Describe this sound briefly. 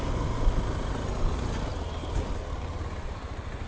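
Motorcycle engine running steadily at low speed as the bike rides up off a dirt track onto tarmac.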